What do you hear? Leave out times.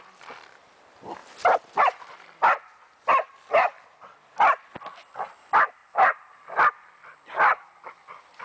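German Wachtelhund barking steadily at a cornered raccoon dog.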